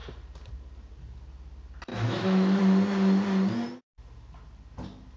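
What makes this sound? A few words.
blender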